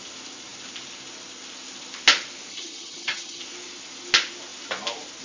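Onions and tomatoes frying in oil in a pan with a steady sizzle, while a spatula is stirred through them. Two sharp clinks of the spatula against the pan, about two and four seconds in, are the loudest sounds, with a few lighter taps after.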